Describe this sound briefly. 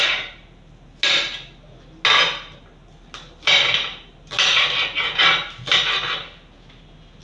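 Chef's knife chopping onions and spring onions on a cutting board: runs of quick knocks of the blade against the board, separated by short pauses.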